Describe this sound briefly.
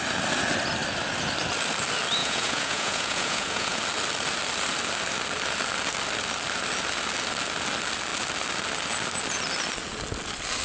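Wood fire crackling in a Firebox twig stove.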